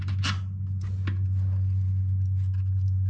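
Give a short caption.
A hand socket ratchet clicking in quick runs as it turns fasteners on the engine's AVCS plugs, with scattered metal clinks and scrapes of tools. A steady low hum runs underneath.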